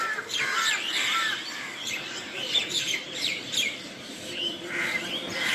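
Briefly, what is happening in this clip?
A flock of birds chirping and calling together, many short overlapping calls with no break.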